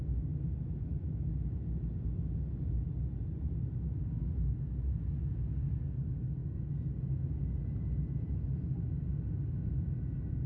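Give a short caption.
Steady low cabin noise inside a Fokker 100 airliner on its approach: the rear-mounted Rolls-Royce Tay turbofans and the airflow over the fuselage, with faint thin whines above the rumble.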